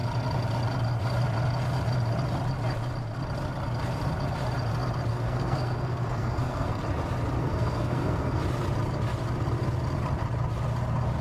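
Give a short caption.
Evinrude 150 two-stroke V6 outboard on a bass boat running at low throttle with a steady hum.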